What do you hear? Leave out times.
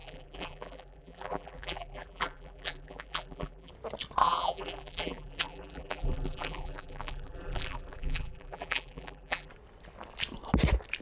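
A person biting and chewing crispy lechon kawali (deep-fried pork belly), giving many crunchy, crackling bites and chews in quick, irregular succession.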